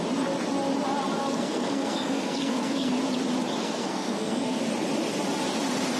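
Steady rush of water from the dam spillway and river, with a few brief high chirps about one and a half to two and a half seconds in.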